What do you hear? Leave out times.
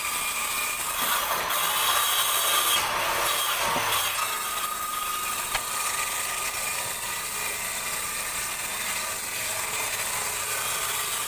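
Bench-mounted circular saw running with a steady whine while a teak board is fed along its blade.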